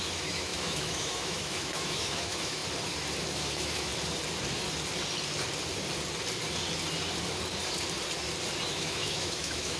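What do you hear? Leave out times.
Steady rain falling on shrub leaves and grass, with many small drop ticks.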